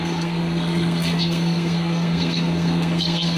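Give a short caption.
Small birds chirping faintly over a steady low hum, with scattered light clicks.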